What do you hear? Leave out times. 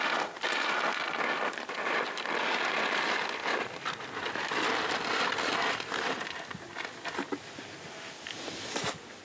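A kitten digging and scratching in pellet cat litter in a plastic tray.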